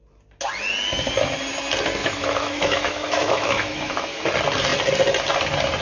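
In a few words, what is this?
hand mixer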